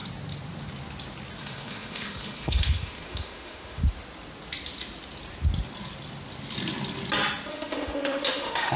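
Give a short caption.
Kitchen tap running into a stainless-steel sink as small fish are rinsed under it by hand.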